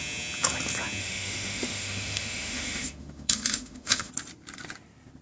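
Small battery motor of a Chubby Puppies toy dog buzzing steadily for about three seconds, then cutting off, followed by a few light plastic clicks of handling.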